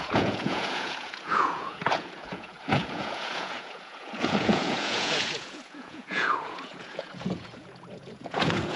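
Water splashing and sloshing in several separate bursts, the longest and loudest about four and a half seconds in, as a large arapaima moves and thrashes in the water beside the boat.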